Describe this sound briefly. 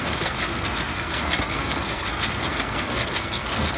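A Kirgizstan small square hay baler running while it picks up and compresses hay, with a dense, rapid clatter over the engine of the tractor towing it.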